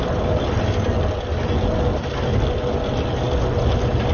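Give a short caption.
City street noise heard while riding a bicycle: a steady low rumble.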